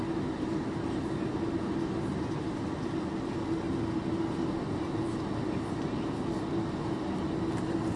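Steady cabin noise of a Boeing 747-400 taxiing, its engines at low power, with a constant low hum over an even rush of air.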